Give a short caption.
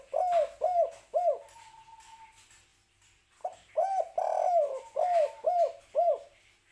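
Spotted dove cooing: two phrases of short, arching coos.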